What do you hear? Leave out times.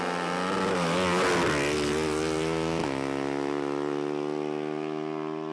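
A race engine at full throttle on a drag pass, holding a high, wavering pitch.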